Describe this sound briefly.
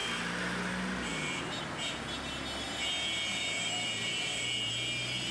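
Several car horns honking in long, overlapping blasts over engine and road noise: the celebratory honking of a wedding convoy.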